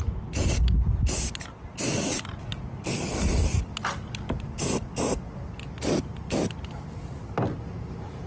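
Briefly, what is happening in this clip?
Aerosol spray can hissing in many short bursts.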